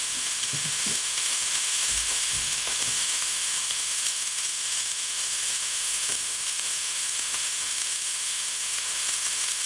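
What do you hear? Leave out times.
Burger patty frying with a steady sizzle.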